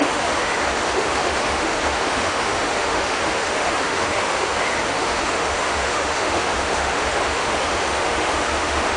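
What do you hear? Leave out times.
Cascading water of a waterfall rushing steadily, an even hiss that does not change.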